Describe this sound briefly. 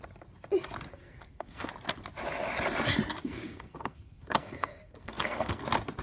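Hard plastic knocks, clicks and rattles as hands work the hidden door of a toy Batman cave playset and push a small toy car.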